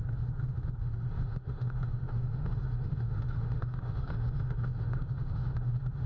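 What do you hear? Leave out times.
Cyclocross bike ridden at race pace: a steady rumble of wind and tyre noise on the rider's own camera, with scattered sharp clicks and knocks from the bike.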